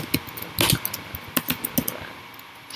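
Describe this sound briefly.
Keystrokes on a computer keyboard, typed in short irregular runs with pauses between them.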